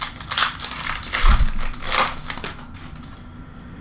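Foil wrapper of a trading-card pack crinkling as it is handled, in a run of short rustles with a soft thump about one and a half seconds in; the rustling dies away about three seconds in.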